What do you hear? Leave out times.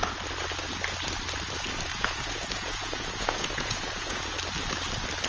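Steady rain falling.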